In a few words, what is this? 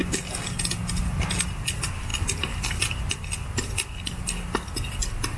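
screw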